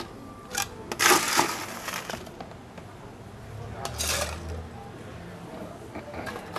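Ice cubes clattering into a stainless steel cocktail shaker tin in two rattling pours, with a few sharp clinks of ice against metal and glass.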